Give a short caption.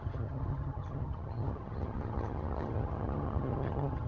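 Wind buffeting the microphone of a moving bicycle: a loud, uneven low rumble.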